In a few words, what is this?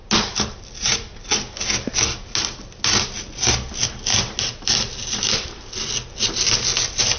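utility knife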